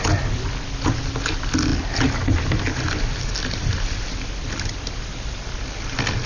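Fingers pressing and folding a lump of stiff, not very stretchy slime on a wooden tabletop, making faint, irregular sticky clicks and small pops as it is worked to trap air bubbles. A steady low hum runs underneath.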